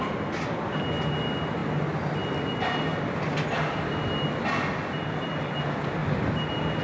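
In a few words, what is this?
traffic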